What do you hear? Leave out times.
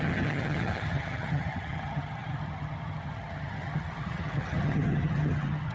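Wind buffeting the microphone in gusts.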